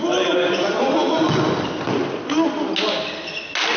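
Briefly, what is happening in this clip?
Futsal being played in an indoor sports hall: repeated sharp strikes of the ball being kicked and bouncing on the court, with players calling and shouting to each other.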